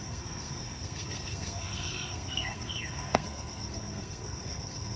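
Steady high-pitched drone of insects, with a few short bird chirps near the middle and a single sharp click a little over three seconds in.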